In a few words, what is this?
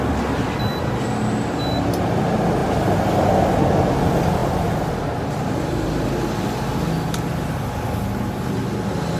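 vehicle engine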